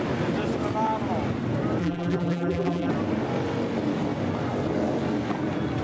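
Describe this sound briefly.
Several motorcycle engines running in slow, crawling street traffic, making a steady, unbroken rumble mixed with the chatter of a crowd.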